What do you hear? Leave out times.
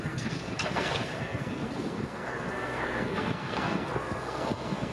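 Brush fire burning in dry scrub: a continuous loud crackling and rushing noise over a steady low hum.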